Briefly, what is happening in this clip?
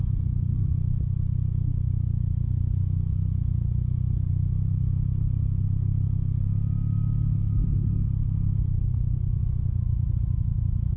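Tambourine jingles briefly.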